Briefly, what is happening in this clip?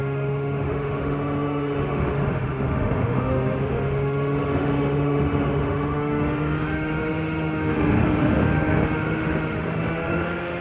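Snowmobile engine running at a steady cruise, its pitch dipping and rising slightly with the throttle several times.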